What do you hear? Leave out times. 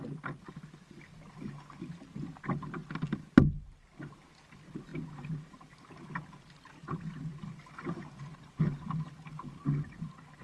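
Kayak being paddled: the paddle blades dip and splash in an uneven rhythm.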